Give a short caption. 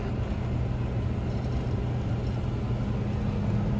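John Deere combine running steadily while harvesting wheat, heard from inside the cab as a loud, even engine and machinery drone with a low hum.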